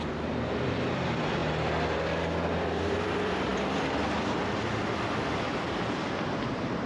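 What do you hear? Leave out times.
Street traffic: cars passing on a road over a steady outdoor hiss.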